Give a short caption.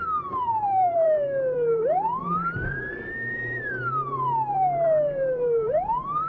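Police siren wailing: a tone that holds high, slides slowly down.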